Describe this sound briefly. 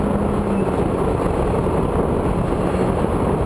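Air rushing over a camera mounted on a Multiplex EasyStar radio-controlled foam plane in low flight.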